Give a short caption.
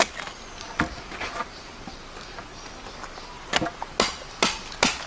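Wood being chopped.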